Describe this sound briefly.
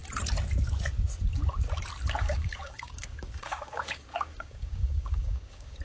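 Bathwater splashing and dripping in a plastic tub as a puppy is washed by hand, with many small splashes and drips over a low rumble.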